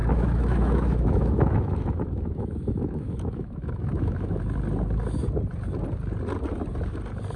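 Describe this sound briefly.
Motorcycle engine running steadily as it rides over a rough, stony dirt track, with a heavy low rumble.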